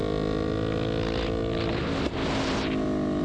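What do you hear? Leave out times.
Yamaha YZF-R3's parallel-twin engine running steadily at cruising speed, its pitch creeping slowly upward.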